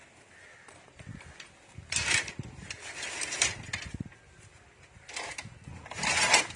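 Rusty iron collapsible gate being handled and pushed, its metal bars rattling and scraping in several irregular bursts, the loudest near the end.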